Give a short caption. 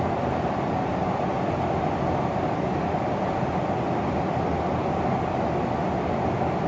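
Steady in-flight noise of a KC-135 Stratotanker, engines and rushing air, heard from inside the tanker's boom operator station during aerial refueling. It drones on evenly with a hiss on top, no changes or separate events.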